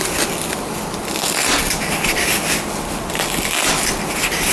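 Hand snips cutting through thick melamine acoustic foam: a few short crunchy snips, the sharpest about one and a half seconds in and again near four seconds in.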